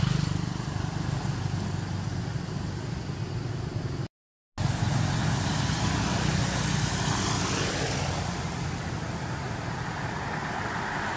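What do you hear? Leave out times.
Road traffic: a steady motor-vehicle hum.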